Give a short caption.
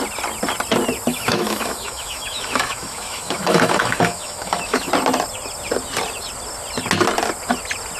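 A plastic bucket waterer being handled: its lid is pressed on.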